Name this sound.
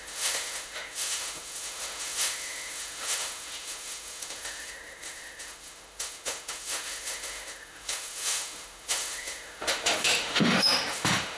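aerosol spray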